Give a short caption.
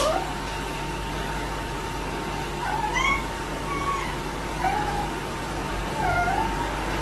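A tabby kitten making a series of short, chirpy 'mrrr' calls while it plays, about six of them, each bending up and down in pitch.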